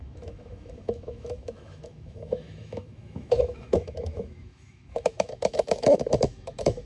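Handling noise as the camera is carried and repositioned beside the lathe. Scattered light clicks and knocks, then a dense run of rapid rattling clicks from about five seconds in.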